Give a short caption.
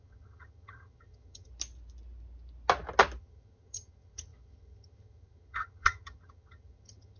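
Scattered clicks and metallic knocks of a screwdriver and small parts as the brush holder is unscrewed from a Ford alternator's case.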